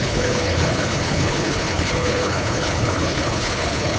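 Steady road and engine noise inside a moving car's cabin, mostly a low rumble.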